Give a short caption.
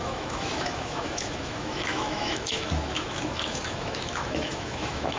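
Close-up eating sounds: chewing with scattered sharp mouth clicks, and fingers mixing rice with fish curry and picking at fried fish on a plate.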